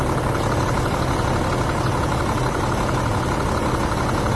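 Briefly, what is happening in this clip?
2004 GMC C7500 truck engine idling steadily, heard up close in the open engine bay, with the belt-driven air-conditioning compressor engaged and spinning.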